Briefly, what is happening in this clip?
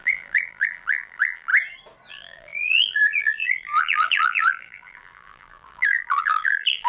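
White-rumped shama (murai batu) singing loudly: fast, varied whistled phrases broken by short pauses.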